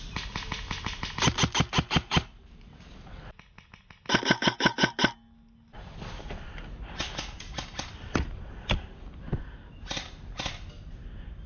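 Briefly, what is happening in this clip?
Airsoft guns firing.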